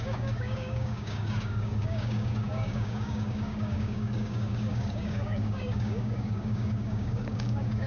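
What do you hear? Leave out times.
Steady low hum of parade vehicles' engines as they roll slowly past, with people talking in the background.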